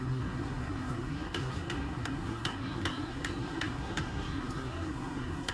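A run of about eight light, sharp clicks, evenly spaced at two or three a second, stopping and then one more near the end, over a steady low hum.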